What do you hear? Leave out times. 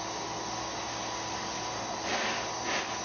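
Drum-style canister vacuum cleaner running steadily and loudly, its motor noise even, with a faint hum and a few brief knocks as the hose is moved.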